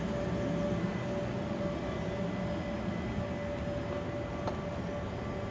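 Steady low rumble of city traffic with a constant hum.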